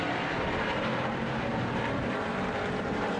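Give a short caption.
A pack of hobby-class pickup trucks racing around an oval, several engines running hard at once. Their overlapping engine notes rise and fall in pitch as the trucks pass.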